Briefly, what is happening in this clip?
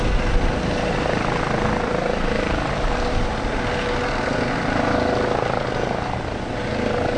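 Airbus Helicopters H135 (EC135 P2) hover-taxiing close by: steady turbine whine and main-rotor noise with one steady tone running through it, over an uneven low rumble.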